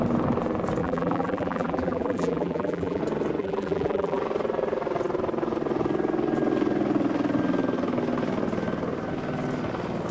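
Helicopter engine and rotor drone overhead, its pitch falling as it passes by, then easing off slightly near the end.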